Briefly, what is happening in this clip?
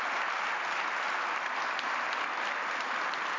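Audience applauding steadily in a large hall, a dense patter of many hands clapping at once.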